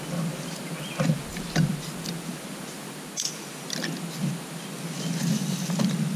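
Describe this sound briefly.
Wooden sticks being handled and laid in a sand pit: scattered soft knocks and rustling in the sand, with a few sharp clicks of stick against stick.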